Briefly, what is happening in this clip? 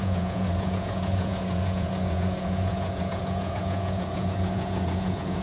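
Kubota combine harvester's diesel engine running steadily as the machine cuts and threshes flattened rice.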